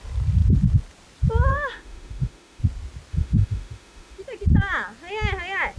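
Low, irregular gusts of wind buffeting the microphone. Over them come brief high, wavering voices: one short call about one and a half seconds in, and a longer run of them near the end.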